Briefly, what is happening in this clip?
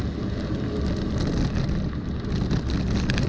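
Wind buffeting the microphone while a mountain bike rolls down a gravel road, its tyres crunching over loose stones and the bike rattling and clattering on the rough surface.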